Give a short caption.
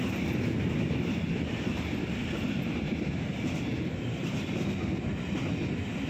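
A freight train passes close by at speed.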